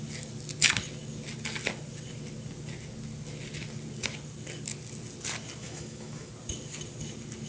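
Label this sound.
face mask peeling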